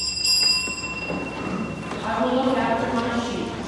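A small bell struck once, ringing with several high tones that fade away over about two seconds, followed by a voice.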